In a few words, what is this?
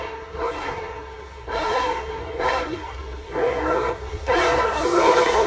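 train horn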